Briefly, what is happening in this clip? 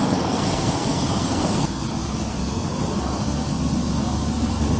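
A dense chorus of cicadas mixed with road traffic.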